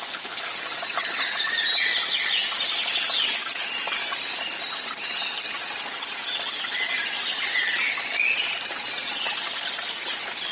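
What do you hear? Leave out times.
Water trickling steadily, like a small stream.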